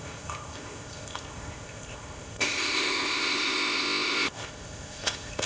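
An electric buzzer sounds one steady, harsh tone for about two seconds and cuts off sharply. Two sharp clicks follow soon after.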